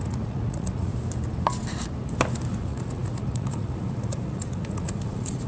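Keys clicking on a Dell Latitude D531 laptop keyboard as login details are typed: irregular taps, with two louder key presses about one and a half and two and a half seconds in, over a low steady hum.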